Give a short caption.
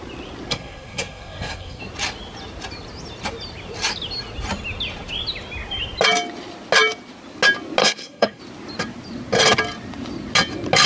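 A mattock blade chopping into roots and earth.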